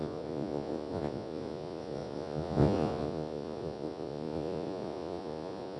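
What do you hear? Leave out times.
Whiteboard marker tapping and scraping on the board in short strokes, heard as a run of small clicks over a steady noisy background.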